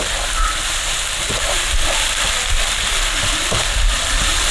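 Sliced onions with curry leaves, ginger, garlic and green chillies sizzling in hot oil in a nonstick kadai, a steady hiss, as a spatula stirs them, knocking and scraping against the pan about once a second. The onions are raw and just salted, at the start of being sautéed soft.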